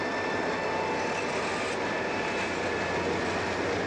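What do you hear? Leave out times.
Freight train pulled by diesel locomotives rolling past close by as it leaves a siding.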